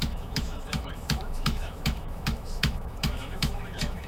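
Computer keyboard clicking: one key pressed over and over at a steady pace of about three clicks a second, each click with a soft thump.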